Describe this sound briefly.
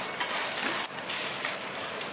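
Meat sizzling steadily in frying pans on induction hobs, with short crinkles and clicks as a burrito is folded in aluminium foil.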